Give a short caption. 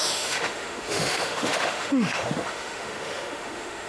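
Water splashing and sloshing as a man wades through a river and handles a floating pile of brush, with gurgles, over the steady rush of the current.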